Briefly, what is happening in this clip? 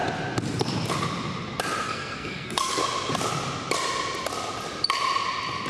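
Pickleball paddles hitting a hard plastic pickleball during rallies.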